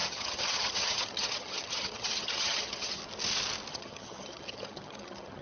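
Rustling and crinkling of a packed cloth suit and its plastic wrapping being handled and unfolded, with a sharp snap of the material about three and a half seconds in; the handling quietens after about four seconds.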